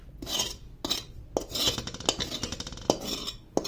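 A spatula scrapes and taps around the inside of a kadhai in quick, repeated sweeps, spreading melted ghee over the pan.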